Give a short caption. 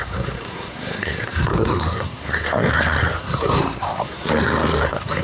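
Pet cat purring quietly.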